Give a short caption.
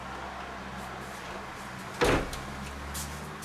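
Kitchen handling noises over a steady low hum: a few knocks.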